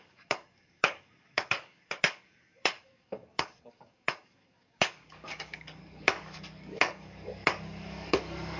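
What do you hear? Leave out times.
Hand hammer striking red-hot rebar steel on a steel stake anvil.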